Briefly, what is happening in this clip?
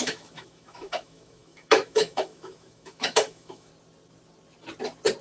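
Sharp, irregular clicks and clacks in small clusters from hands working at a home sewing machine and the fabric under its needle, with the machine's motor stopped.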